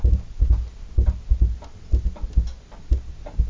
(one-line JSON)
{"title": "Croft House Museum, Boddam, Dunrossness, Shetland Islands, UK - Rocking an old wooden crib in front of a peat fire", "date": "2013-08-01 11:00:00", "description": "Listening to oral histories from Shetland I was struck by one woman's account of how it had been her job as a young girl to rock her siblings in the crib when they were babies, and how she had made this boring task more interesting by knitting socks at the same time. I was interested in hearing for myself the domestic sound of the rhythms of such a crib, because its rhythm would have been part of the sonic world which this knitter inhabited while she knitted. Staff at the Shetland Museum told me the best place to record the crib would be at the Croft House Museum, as this low building with lack of electricity and open peat fire would most closely resemble the type of dwelling to which the woman speaking about the past was probably referring. In The Croft House Museum I also discovered the sound of a large clock on the mantelshelf; apparently this type of clock was very fashionable in Shetland at one time.", "latitude": "59.91", "longitude": "-1.29", "altitude": "29", "timezone": "Europe/London"}